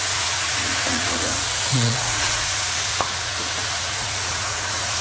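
Sausage pieces and onions sizzling in a stainless steel pot as they are stirred with a spoon, over a steady low hum, with a single sharp click about three seconds in.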